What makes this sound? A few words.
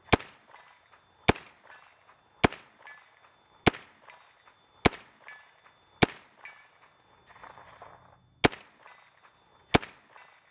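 gunshot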